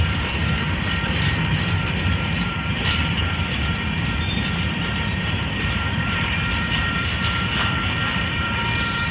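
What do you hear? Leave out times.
Freight train of covered hopper cars rolling by with a steady low rumble of wheels on rail. Steady high ringing tones from the grade-crossing warning bell run throughout.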